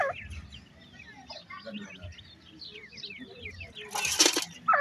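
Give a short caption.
Grey francolin (dakhni teetar) chicks peeping and chirping continuously in quick short notes.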